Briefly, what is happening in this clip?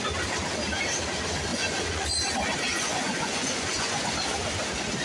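Freight cars of a mixed freight train rolling past close by: a steady rumble and rattle of steel wheels on the rails.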